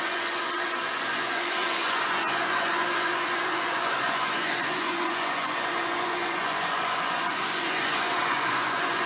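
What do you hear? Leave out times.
Hoover Elite 350 upright vacuum cleaner, fitted with a higher-performance 7-amp motor, running steadily as it is worked back and forth over carpet. Its motor gives a continuous whine, the level swelling and easing slightly.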